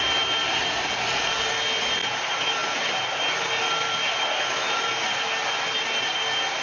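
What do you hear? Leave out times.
Electric hot-air brush (blow-dry straightening brush) running steadily, its fan blowing hot air with a faint high whine as it is drawn through long, dry hair to smooth it.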